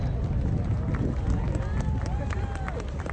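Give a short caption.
Wind buffeting an outdoor action-camera microphone with a steady low rumble, under faint chatter of a crowd of spectators.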